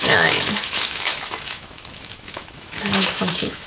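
Small plastic bags of diamond-painting drills crinkling as they are handled and sorted. A brief voice comes in near the start and again about three seconds in.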